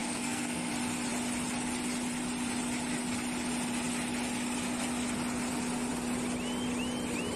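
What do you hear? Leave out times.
John Deere W70 combine harvester running steadily under load as it threshes mustard, its engine and threshing drum making a loud, even drone with a steady low hum.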